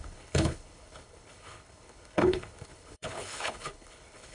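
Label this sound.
bamboo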